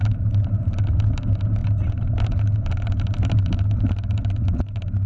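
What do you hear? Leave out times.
A mountain bike rolling fast over a rough dirt trail, heard from a handlebar-mounted camera: a steady low rumble of wind buffeting the microphone, with frequent rattles and clicks from the bike jolting over the ground.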